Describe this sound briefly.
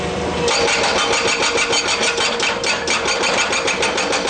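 FINE 20 TOP hydraulic breaker hammering its chisel into rock with rapid, even blows.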